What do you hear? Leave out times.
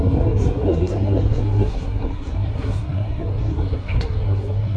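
Low rumble of a passenger train heard from inside the carriage as it pulls out of a station, a steady drone with scattered clicks and knocks from the wheels running over rail joints and points.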